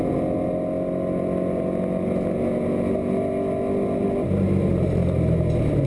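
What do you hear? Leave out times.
A race car's engine at racing speed, heard from inside the cabin.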